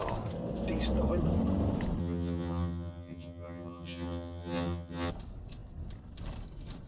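Van engine and road noise heard from inside the cab, the engine note rising as the van pulls away, with a few faint knocks as it crosses the bridge.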